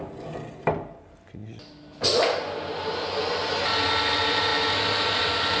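A few sharp workshop knocks, then about two seconds in a metal lathe starts up and runs steadily, with a thin steady whine joining in near the middle.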